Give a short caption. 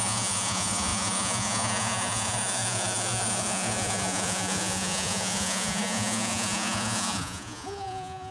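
Super stock pulling tractor's multi-turbocharged diesel engine at full throttle through a pull: a heavy roar with a high, steady turbo whistle.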